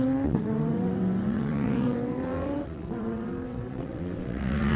Scarborough District, UK - Motorcycle Road Racing 2016 ... Gold Cup ...
Senior practice ... 1000cc Mere Hairpin ... Oliver's Mount ... Scarborough ... open lavaliers clipped to baseball cap ...